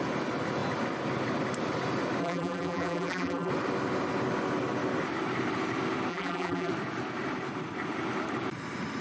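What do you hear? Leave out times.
An engine running steadily, a dense drone with constant humming tones.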